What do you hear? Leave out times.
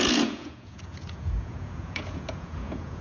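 Cordless Milwaukee M12 Fuel brushless impact driver driving screws into a radiator's plastic thermostat plate.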